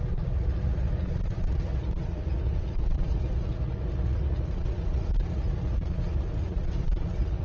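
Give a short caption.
Semi truck's diesel engine pulling a load up a long grade, heard from inside the cab.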